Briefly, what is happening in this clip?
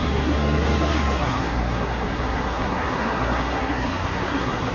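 Street traffic: cars passing with steady road noise.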